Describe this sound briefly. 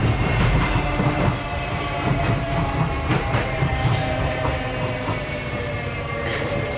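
Docklands Light Railway train running on its track, heard from the front of the car: a steady low rumble under a whine of several tones, with wheels clicking over rail joints and points.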